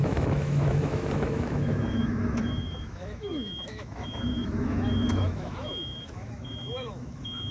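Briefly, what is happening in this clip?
Motorboat engine running steadily under way.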